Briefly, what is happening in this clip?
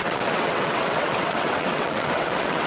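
Shallow, rocky river rushing steadily as water spills over a line of stones in small rapids.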